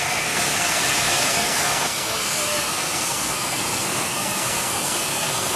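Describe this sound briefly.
McDonnell Douglas MD-83 jetliner's Pratt & Whitney JT8D engines whining steadily over a rush of jet noise as it taxis past.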